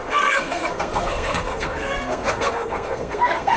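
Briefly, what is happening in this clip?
A flock of Sonali chickens clucking and calling.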